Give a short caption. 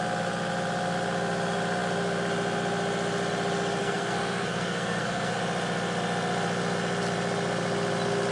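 Bobcat T300 compact track loader's diesel engine running steadily at a fairly even pitch while the machine carries a car on its forks.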